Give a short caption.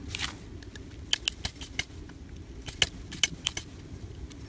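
A metal cleaver shaving and trimming a thin wooden stick: repeated short scraping strokes of the blade along the wood, with sharp clicks as it bites.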